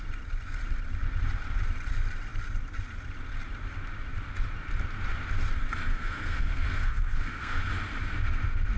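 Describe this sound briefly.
Wind buffeting a body-worn action-camera microphone with a steady low rumble, over the hiss of alpine skis sliding and scraping on groomed snow during a downhill run.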